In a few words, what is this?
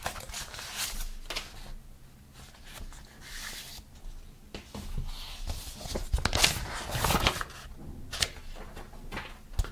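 paper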